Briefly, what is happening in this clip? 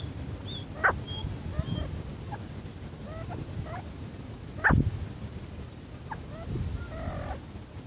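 Francolin (teetar) calling.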